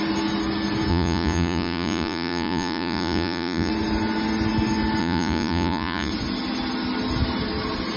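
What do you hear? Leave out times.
Wood-Mizer LT20 portable bandsaw mill running steadily, with a steady hum.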